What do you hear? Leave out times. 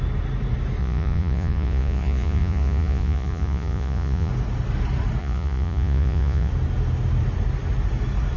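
Steady low engine and tyre noise heard from inside the cabin of a Maruti Suzuki Wagon R running on CNG at road speed.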